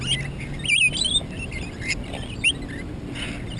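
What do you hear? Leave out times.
A flock of rainbow lorikeets feeding at close range, giving short, high chirping calls scattered through, with a few brief sharper squawks.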